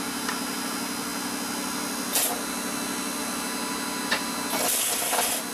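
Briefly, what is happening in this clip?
MIG welder laying short tack welds on the Civic's steel radiator core support.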